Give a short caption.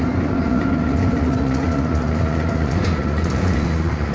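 Double-decker bus on the move, heard from inside its upper deck: a steady low engine drone and road noise, with occasional clicks and knocks.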